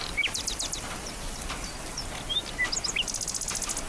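Small birds chirping over a steady outdoor background hiss. A quick run of downward-sweeping high chirps comes about half a second in, scattered single chirps follow, and a fast trill of rapid repeated notes comes near the end.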